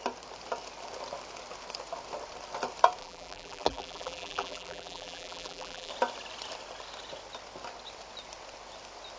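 Steady rain, with irregular sharp taps of drops landing close by; the loudest tap comes about three seconds in.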